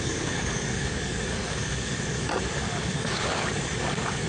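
Steady low rushing background, with a sharp clink of a metal fork against a steel serving tray about two and a half seconds in, followed by a brief scraping on the tray.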